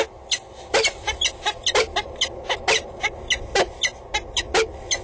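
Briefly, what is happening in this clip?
Peregrine falcon calling.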